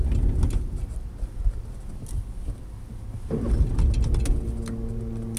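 Electric power-tilt motor of a pontoon boat's outboard humming steadily in two spells: about a second and a half at the start, then again for the last two and a half seconds, as the outboard is tilted.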